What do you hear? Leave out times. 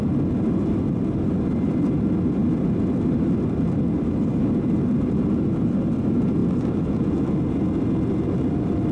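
Cabin noise inside a Boeing 767-300 airliner in flight: a loud, steady rush of jet engines and airflow.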